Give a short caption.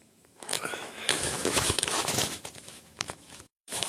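Rustling and crackling handling noise from a phone being moved about in the hand, with scattered light crunches and clicks.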